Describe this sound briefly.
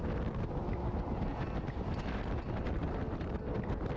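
Steady wind buffeting on the GoPro microphone of a jet boat running at speed, with the boat's engine and rushing water under it.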